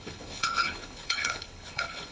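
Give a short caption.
Tableware clinking during a meal.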